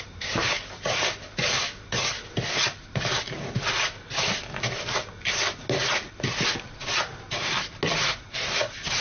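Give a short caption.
Wooden spoon beating softened butter and caster sugar in a mixing bowl, creaming them together.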